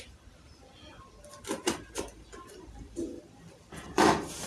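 Cardboard box being cut open with a knife: a few short scratchy scrapes, then about four seconds in a loud rip as the cardboard is torn open.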